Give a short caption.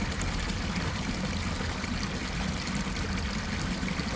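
Spring water running and splashing in a steady rush.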